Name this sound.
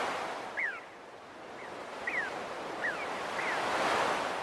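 surf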